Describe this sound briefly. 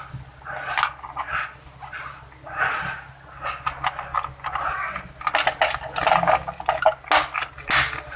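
Irregular plastic clicks, taps and rustling as a Rexus gaming headset is handled and its ear pads are fitted back onto the earcups.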